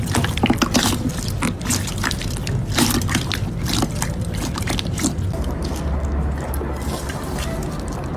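Wet clear slime being squeezed and pressed by hand in a glass bowl: sticky squishing with many sharp crackling pops and clicks, which thin out after about five seconds into a quieter, more even stretch.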